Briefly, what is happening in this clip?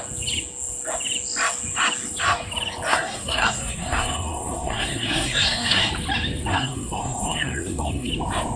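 A wild bird and insect chorus: many birds call with short, repeated downward-sweeping whistles and chirps over a steady high insect trill.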